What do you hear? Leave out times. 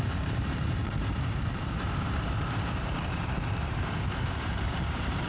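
Wind buffeting the microphone of a camera carried on a moving bicycle: a steady, loud low rumble.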